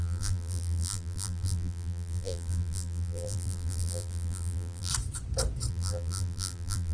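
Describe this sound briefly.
Fine-tooth metal comb scraping across a dry scalp in runs of quick short strokes with brief pauses, lifting dandruff flakes.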